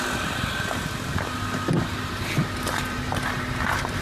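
Honda Accord 2.4-litre four-cylinder idling steadily in the background, with a few irregular knocks and footsteps over it; the loudest knock comes about two seconds in.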